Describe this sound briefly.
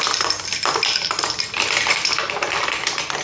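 Wooden lace bobbins clicking and clacking against one another in quick, irregular runs as the pairs are worked across a bobbin-lace pillow.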